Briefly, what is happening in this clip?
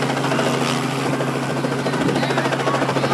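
Light two-bladed helicopter flying low overhead: a loud, steady drone of engine and rotor with a fast rotor beat.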